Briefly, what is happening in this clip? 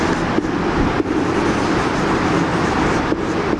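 A loud, steady engine- or motor-like drone.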